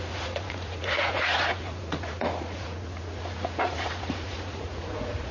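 Handling noises from a plastic VHS cassette and its sleeve as they are lifted from a shelf: a few short rustles and sharp clicks over a steady low hum.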